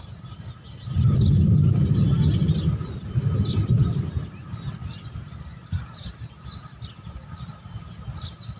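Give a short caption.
Small birds chirping over a low, steady background rumble.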